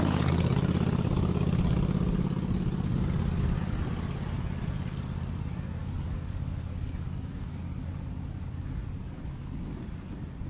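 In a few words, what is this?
passing car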